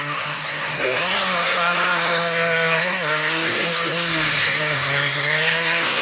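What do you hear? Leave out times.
Two-stroke road-race motorcycles running hard through a hairpin, several engines overlapping. Their pitch repeatedly drops and climbs again as the riders brake for the corner and accelerate out through the gears.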